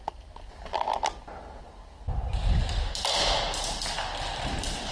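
Four sharp clicks in quick succession about a second in. From about two seconds a loud rush of scuffing and rustling from the player's own movement and gear rubbing against the camera, fading off.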